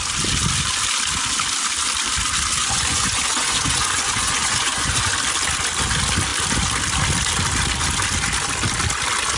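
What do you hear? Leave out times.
Water gushing from an IBC tank's outlet valve into a plastic bucket, a steady splashing pour into the water already in it.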